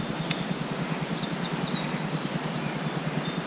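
Small songbirds chirping and trilling over a steady outdoor background hiss, with a quick run of repeated notes near the end.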